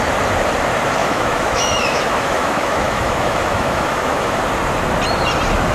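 Steady rush of fast-flowing river water, with a few short, high bird calls about two seconds in and again near the end.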